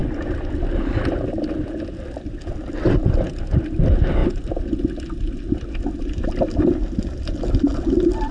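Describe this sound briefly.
Muffled underwater sound picked up by a camera in its housing: a steady low water rumble with irregular knocks, swells and bubbling as it moves through the water.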